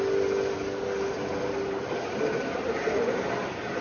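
Front end of a 1998 Ford Explorer as the steering is turned, with a steady whine for about the first two seconds and then an uneven mechanical noise. There is no ball-joint creak: the joints, which had been dry, are freshly greased.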